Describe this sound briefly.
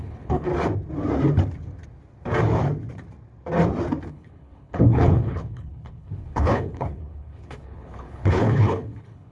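Wet cow manure being scraped and shovelled off a livestock trailer's floor with long-handled hand tools.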